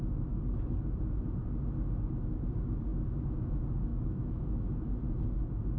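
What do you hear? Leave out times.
Steady low rumble of road and engine noise inside a moving car's cabin while cruising.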